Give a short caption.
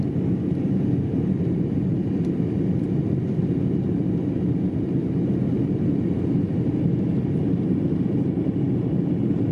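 Steady, even cabin noise of an Embraer ERJ-195LR airliner heard from inside the passenger cabin: a low drone of its turbofan engines and airflow, unchanging throughout.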